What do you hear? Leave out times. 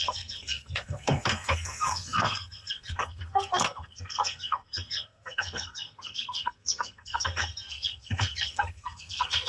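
Birds chirping busily in short, rapid calls, with occasional clucks from chickens among them.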